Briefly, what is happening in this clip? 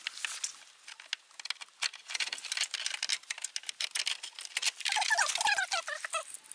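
Hands working at heater hose connections in a car's engine bay: scattered clicks, taps and rustling.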